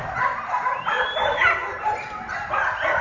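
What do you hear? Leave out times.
A pack of hunting dogs (a rehala) barking and baying together, with many voices overlapping and yelping.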